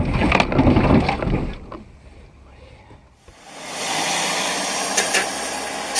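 A car running off the road into bushes and a wooden fence: knocks and cracking of branches and wood for about two seconds, then dying away. After a short lull, a steady hiss of tyres on a wet road, heard from inside a moving car.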